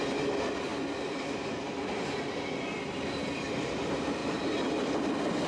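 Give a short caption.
Freight train of covered hopper cars passing close by: a steady, loud rumble and clatter of steel wheels on the rails, with faint steady ringing tones over it.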